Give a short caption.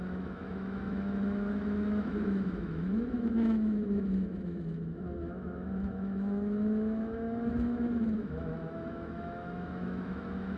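Peugeot 206 1.6-litre cup car's engine under hard driving, heard from inside the car: it revs up through the gears and eases off again several times, with a few short knocks from the car.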